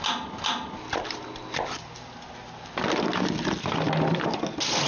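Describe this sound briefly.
Kitchen fish-prep sounds in quick succession: sharp knocks and clatters of fish and utensils.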